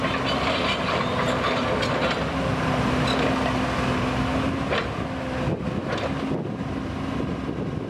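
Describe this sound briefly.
Komatsu PC30 mini excavator running and being worked, with the boom, arm and swing in motion. A steady engine hum breaks off and resumes several times.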